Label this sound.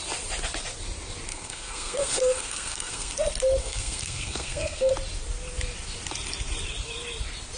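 animal calls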